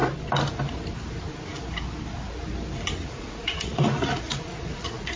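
A few sharp metallic clicks from a hand tool working the ignition-coil hold-down bolts on a VW 1.4 L turbo engine: two just after the start, one about three and a half seconds in and one near the end, with fainter ticks between.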